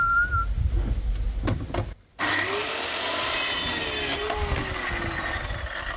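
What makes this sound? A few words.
hand saw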